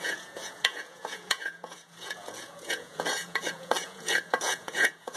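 Wooden spatula scraping and knocking around the bottom of an earthenware pot in quick, irregular strokes, stirring coriander and chilli powder as they dry-roast.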